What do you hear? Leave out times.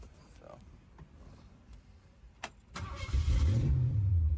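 1965 Ford Mustang's 289 V8 with Flowmaster dual exhaust starting.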